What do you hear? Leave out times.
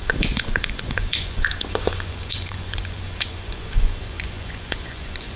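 Close-miked wet mouth sounds: irregular sticky lip smacks and tongue clicks from lips coated in lip gloss, over a steady low hum.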